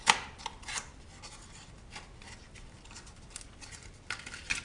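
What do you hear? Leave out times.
Hands unboxing a small accessory: a cardboard box handled and opened, and a folded paper instruction leaflet rustled and unfolded, in scattered bursts of rustling with small clicks.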